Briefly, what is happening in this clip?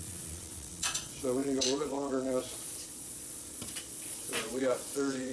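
A few sharp light metal clicks and clinks, with two short stretches of a man's voice, over a steady hiss and faint hum.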